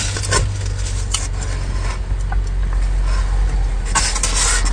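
Scraping and rustling of a styrofoam takeout container and food being handled with the fingers: a few short, sharp scrapes, the longest about four seconds in, over a steady low hum.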